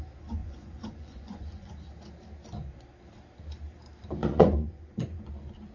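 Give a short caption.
A twist drill bit turned by hand in a tap-wrench handle, boring into a wooden stick clamped in a vise.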